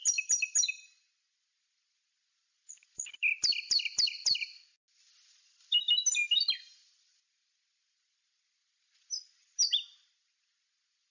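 Small songbird singing four short phrases of high whistles and quick trills, separated by pauses of about a second or two.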